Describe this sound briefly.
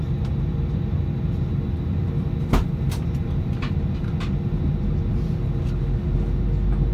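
Steady low rumble inside an Airbus A320 cabin.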